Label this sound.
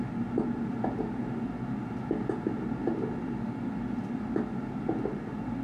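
fireworks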